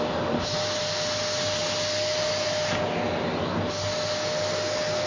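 Vacuum cleaner running with a steady whine while its bare hose end is worked over a fabric cushion. The airy hiss of suction briefly dulls just after the start and again about three seconds in.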